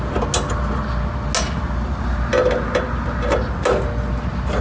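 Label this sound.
nut driver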